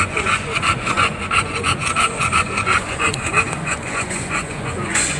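English bulldog panting rapidly and steadily, a fast even rhythm of short rasping breaths.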